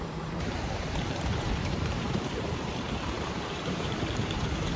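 Hard-shell suitcase wheels rolling over rough asphalt: a continuous low grinding rumble that swells slightly near the end.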